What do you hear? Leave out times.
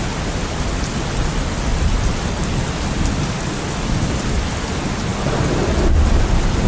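Steady rain with rolling thunder.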